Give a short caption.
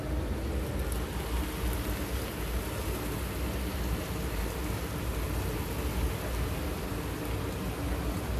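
Mixed vegetables sizzling steadily as they fry in a pan and are stirred.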